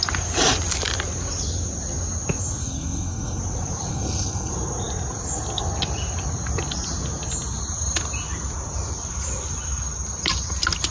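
Steady high-pitched insect chirring, typical of crickets, with a few light clicks near the start and again near the end as hands handle a small bait fish in a plastic bucket of water.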